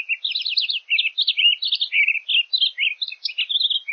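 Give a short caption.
Pine grosbeak singing.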